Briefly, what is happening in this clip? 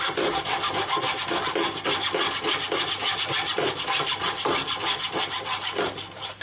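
Coping saw cutting a block of wood clamped in a vise.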